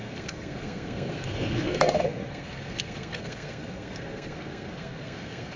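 An egg cracked once against the rim of a metal bowl, a short sharp crack with a crunch about two seconds in, followed by a few faint ticks as the egg is separated by hand.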